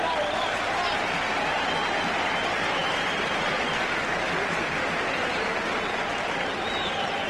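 Large arena crowd applauding and cheering steadily at the end of a kickboxing round, with voices calling out over it.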